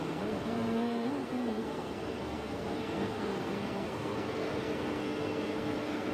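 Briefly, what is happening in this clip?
Battenfeld corrugated HDPE pipe extrusion line running: a steady machine noise from the corrugator's travelling mould blocks and drives, with a steady hum underneath. A few short hisses break in.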